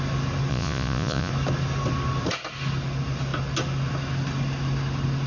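A few sharp metallic clicks and knocks from a hand wrench working the engine mount-to-K-member bolts, over a steady low hum. The loudest knock comes about two and a half seconds in.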